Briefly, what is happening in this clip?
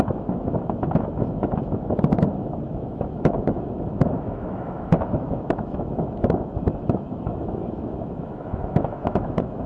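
New Year's fireworks display going off in a dense barrage: continuous rumbling booms with many sharp cracks and pops throughout, and cold wind buffeting the microphone.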